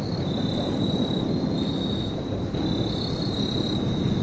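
Outdoor ambience: a steady low rumble under a continuous high-pitched chirring of insects that wavers slightly in pitch.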